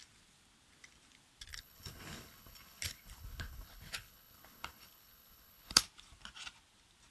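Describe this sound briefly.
Hands handling small die-cast toy cars and cardboard packaging: faint, irregular clicks, scrapes and rustles.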